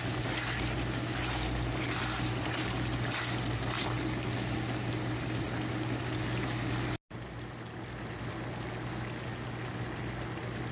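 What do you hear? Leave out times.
Mutton curry simmering in a pot: a steady sizzling, bubbling noise over a low constant hum.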